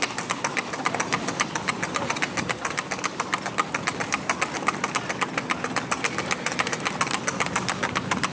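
Hoofbeats of a gaited horse moving at a fast, smooth gait on the road: a quick, even run of sharp strikes, about eight a second. A steady engine hum runs underneath.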